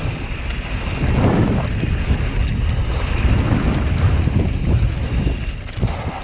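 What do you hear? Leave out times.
Wind rushing over the microphone on top of the rumble of a mountain bike's tyres rolling fast down a dirt trail.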